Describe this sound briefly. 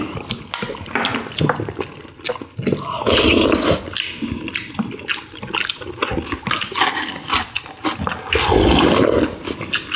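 People eating ginseng chicken soup: slurping broth from bowls and chewing, with frequent clicks of chopsticks and spoons against ceramic bowls.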